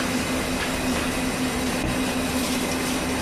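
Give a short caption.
Steady hum of kitchen ventilation.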